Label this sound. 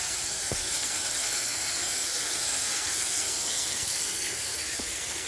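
stream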